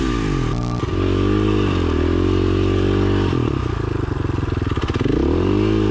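Dual-sport motorcycle engine running under changing throttle on a dirt trail, its pitch dropping and climbing again several times as the rider rolls off and back on the gas.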